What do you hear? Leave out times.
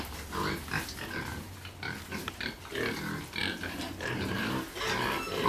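Several pigs grunting in many short, overlapping calls as they crowd together.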